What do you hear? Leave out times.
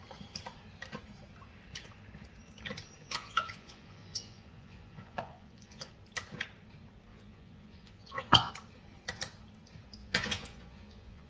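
Hands kneading and rubbing a wet spice marinade into whole raw chickens in a plastic basin: faint, irregular wet squelches and clicks.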